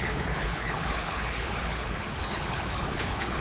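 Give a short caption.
Street traffic going past: a steady rumble of vehicle engines and road noise, with engine hum swelling and easing as vehicles pass.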